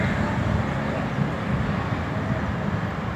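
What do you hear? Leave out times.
Outdoor background noise.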